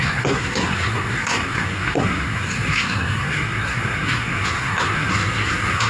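Small dog eating dry kibble from a bowl: faint, irregular crunches and clicks about every second.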